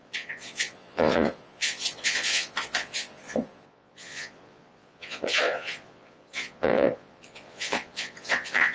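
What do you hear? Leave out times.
A metal spoon scraping and clicking against a pie dish as soft pie-base dough is pressed and spread into it, in short irregular strokes, with a few louder knocks along the way.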